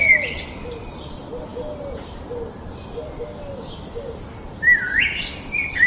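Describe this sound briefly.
Songbirds calling.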